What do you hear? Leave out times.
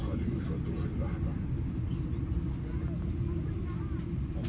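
Steady low rumble of an airliner moving on the ground, heard from inside the passenger cabin: engine noise and wheel rumble at an even level.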